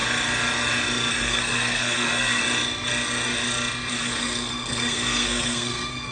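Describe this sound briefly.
CNC wood lathe running, turning a wooden spindle: a steady motor hum and whine with a hiss from the tool on the wood.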